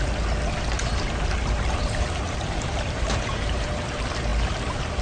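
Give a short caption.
Steady trickle of running water, broken a handful of times by sharp light clicks of thin bamboo strips knocking together as they are laid into a lattice.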